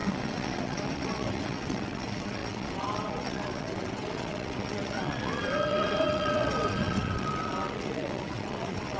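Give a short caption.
Roller coaster train rumbling steadily along its wooden track.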